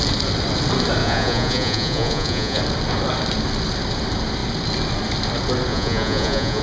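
Meat sizzling on a tabletop Korean barbecue grill: a steady crackling hiss.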